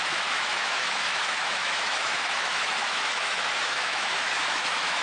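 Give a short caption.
Steady hiss of tyre and wind noise as a vehicle rolls slowly up a leaf-covered dirt lane, with no engine tone standing out.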